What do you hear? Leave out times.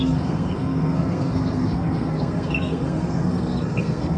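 Outdoor ambience.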